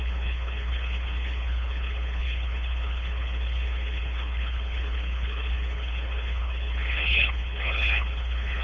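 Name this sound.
barn owl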